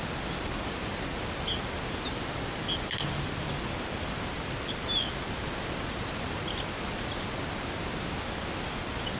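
A bat hitting a ball once, a sharp crack about three seconds in, over faint outdoor background noise with scattered short, high bird chirps.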